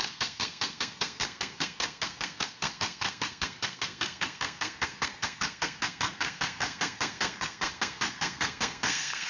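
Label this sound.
fireworks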